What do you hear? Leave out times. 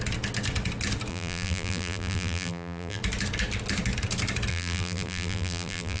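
Fast typing on a custom 60% mechanical keyboard with 67 g Zealio tactile switches and DSA-profile Granite keycaps.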